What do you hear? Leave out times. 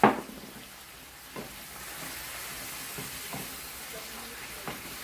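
Sherry cooking wine sizzling as it hits a hot pan of mushrooms, onions and melting butter, with a wooden spoon stirring and knocking against the pan.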